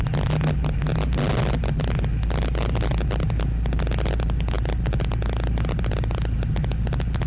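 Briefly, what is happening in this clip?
Light airplane's piston engine and propeller running steadily with a loud drone.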